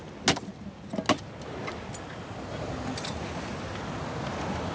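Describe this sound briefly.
Wood cooking fire crackling.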